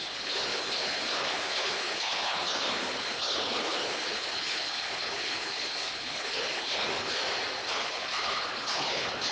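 Yarn doubling and winding machines running: a steady mechanical noise with a thin high whine. From about half a second in, short sharp hissing bursts come over it irregularly, roughly one or two a second.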